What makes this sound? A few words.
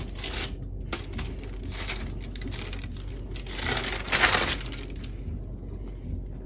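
baking paper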